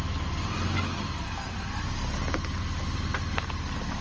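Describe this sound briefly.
Toyota LandCruiser 4WD engine running steadily at low revs as it crawls over a rocky dirt track.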